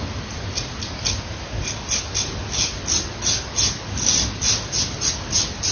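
Laugar Skogsrå double-edge safety razor cutting through beard stubble in quick, faint, short strokes, about three a second.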